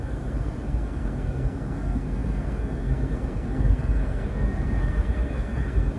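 Union Pacific double-stack container freight train rolling past in a steady low rumble, heard from inside a car. A faint high-pitched tone rises above the rumble for a second or two in the second half.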